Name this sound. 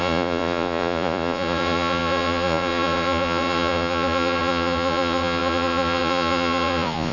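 model airplane motor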